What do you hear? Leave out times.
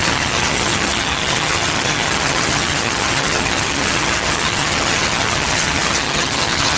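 Steady rush of falling water from a waterfall, with a few faint high chirps.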